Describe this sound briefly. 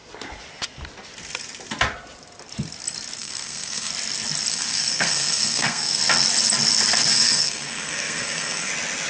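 Bicycle wheel spun by hand: a few knocks as it is pushed.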